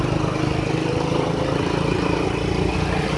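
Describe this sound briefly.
Vehicle engine running under steady road and traffic noise, heard from a moving vehicle.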